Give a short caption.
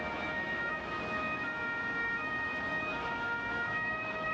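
Road traffic noise.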